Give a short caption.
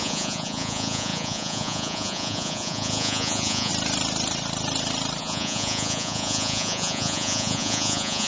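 Outboard motor of a wooden motorized canoe running steadily at cruising speed, with water rushing along the hull.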